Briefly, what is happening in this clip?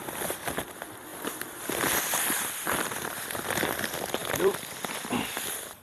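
Sand poured from a paper sack into a large metal cooking pot: a steady, crackly rush of grains with the paper bag crinkling.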